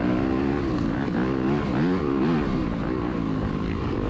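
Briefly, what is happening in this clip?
Dirt bike engine at race pace, heard from a camera on the bike or rider, its revs rising and falling again and again as the rider works the throttle and shifts.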